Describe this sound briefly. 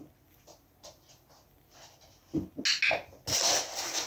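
A dog moving about on a floor and rug: short, intermittent bouts of scuffling paws and light thumps, with quiet gaps between them.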